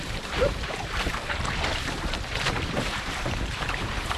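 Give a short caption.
Water rushing and splashing along an outrigger canoe under steady paddling, with paddle blades striking the water. Wind buffets the microphone throughout, making a constant low rumble.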